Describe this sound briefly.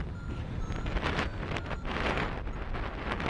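Airflow buffeting the microphone in surging gusts during a hang-glider flight, with faint short beeps from the glider's variometer repeating through it, the tone a variometer gives when the glider is climbing.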